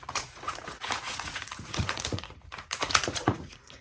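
Holographic foil zip-lock bag crinkling as it is handled and opened, with irregular light clicks and taps as the paper inside is pulled out and laid on the table.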